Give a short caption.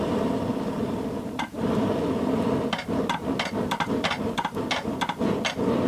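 Wooden Chinese box bellows being pumped by hand: its wooden flap valves clack sharply and repeatedly as the piston changes direction, over a steady rush of air that swells and eases with the strokes.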